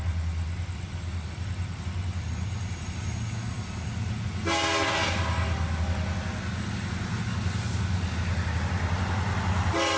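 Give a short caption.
The Nathan K5HL five-chime air horn of a CN SD70M-2 diesel locomotive sounds in separate blasts as the train approaches.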